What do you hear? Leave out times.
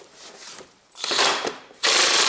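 Cordless impact wrench hammering a 14 mm engine-mount bolt loose.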